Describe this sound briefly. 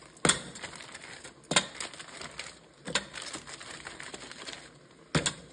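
Chunks of frozen yuca dropped one at a time into a cooking pot.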